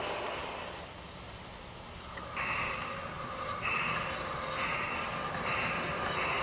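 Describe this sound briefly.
Garden-scale model train running along its track, wheels rolling on the rails.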